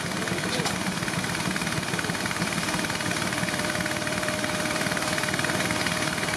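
Frick circular sawmill driven by a Case steam traction engine, running steadily between cuts: a dense, even machinery rumble with a fast low flutter and a steady high tone over it.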